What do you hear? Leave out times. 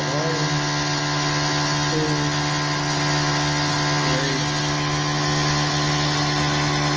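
Small electric motor running steadily and spinning a homemade magnet-and-coil generator, giving a constant, even hum.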